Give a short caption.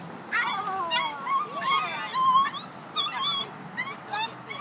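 Young puppies whimpering and yelping in short, high cries while they are untangled from netting and handled.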